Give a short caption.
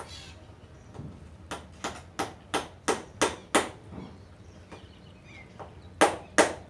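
Farrier's hammer striking horseshoe nails into a horse's hoof.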